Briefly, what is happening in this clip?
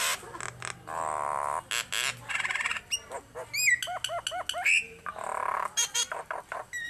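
Caged common myna (jalak nias) calling a rapid, varied medley: quick series of rising-and-falling whistled notes, sharp clicks, harsh rasping squawks and a buzzy churr.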